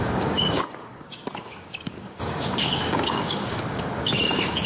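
Tennis crowd applauding, cut off suddenly under a second in. Then a point on a hard court: sharp knocks of racket on ball and short high squeaks of shoes on the court, over the murmur of the crowd.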